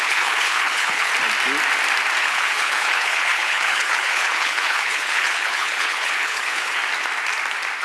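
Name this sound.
audience applause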